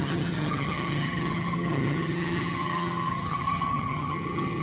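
Ducati Monster 696 air-cooled V-twin motorcycle engines revving up and down under stunt riding. From about a second in there is a sustained tyre squeal.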